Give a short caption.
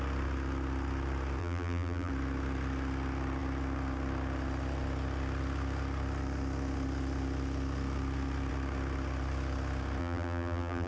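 A small light-aircraft piston engine running steadily at constant speed, heard from on board in flight.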